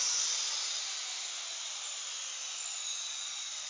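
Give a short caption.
Handheld electric tile cutter with a diamond saw blade cutting through a floor tile.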